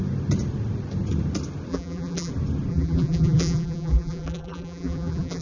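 Irregular light taps of fingers typing on a tablet's on-screen keyboard, over a low rumble.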